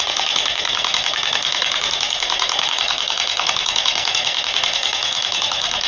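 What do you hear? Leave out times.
Airsoft AK-47 replica firing on full auto: a few short bursts.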